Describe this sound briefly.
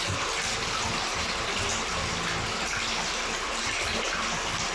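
Water sloshing and splashing in a stainless-steel sink as hands rinse boiled beef face meat, with water pouring off the hands back into the basin.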